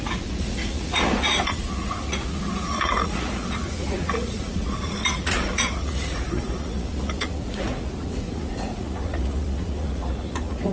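Metal serving tongs clinking against stainless steel buffet pans: a scattering of sharp clinks, a few at a time, over a steady low hum.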